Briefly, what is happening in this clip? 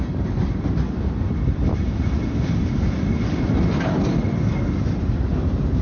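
Freight train cars rolling past close by: a steady low rumble with wheels clicking over the rail joints.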